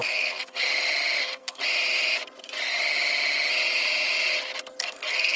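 Pfaff sewing machine with a built-in walking foot stitching around the edge of a fabric pad. It runs in bursts, with a few brief stops.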